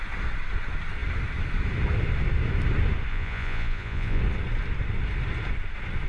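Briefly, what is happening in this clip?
Strong storm wind buffeting the microphone: a loud, uneven rumble that surges and eases.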